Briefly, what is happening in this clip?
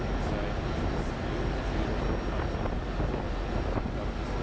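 Steady machinery noise in a ship's machinery space: a continuous dense rumble over a low hum, with no single event standing out.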